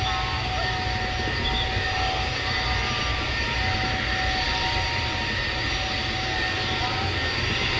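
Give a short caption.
Avro RJ85's four Honeywell LF507 turbofan engines running steadily while the jet taxis. There is a constant low rumble with a steady high whine over it.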